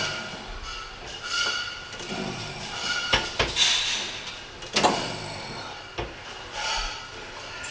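A weight-stack gym leg machine in use: its plates and frame knock and clank several times, with heavy breathing between the knocks.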